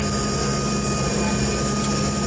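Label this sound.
jet engine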